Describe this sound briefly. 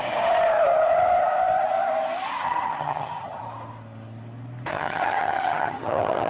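Car tyres squealing as vehicles spin and drift on pavement, in several segments that start and stop abruptly.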